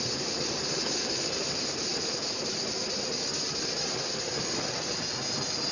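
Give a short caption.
Accucraft Gauge 1 live-steam Southern Pacific F-4 model locomotive running on the track, a steady hiss of steam mixed with the noise of its wheels on the rails.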